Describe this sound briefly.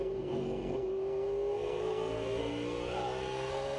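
GT-1 class V8 race car engine heard from inside the cockpit, pulling hard on track. The revs climb and drop sharply at several gear changes.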